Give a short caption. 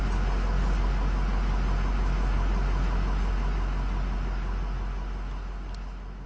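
Freight train of autorack cars rolling past.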